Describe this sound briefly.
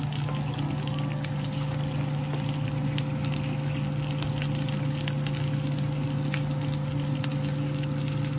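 Chicken pieces frying in a nonstick pan: a steady sizzle with fine crackling pops throughout, over a steady low hum.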